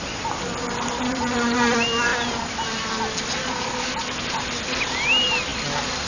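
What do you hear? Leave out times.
Biting flies buzzing around a resting lioness, a low hum coming and going, over a steady pulsing chirp of insects with fast high ticking.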